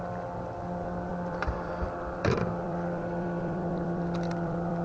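Boat motor running at a steady, even hum. A single sharp knock about halfway through, with a few faint ticks around it.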